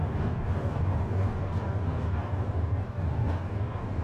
Poznan, Wild district - tram line 8
riding two stops on an old, rattling tram towards Lazarz district. (sony d50)